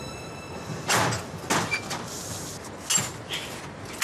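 Glass entrance door being pushed open and swinging shut: three sharp clacks within about two seconds over faint background hiss.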